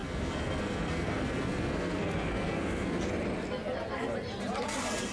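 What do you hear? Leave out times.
Airport terminal ambience of background voices and footsteps.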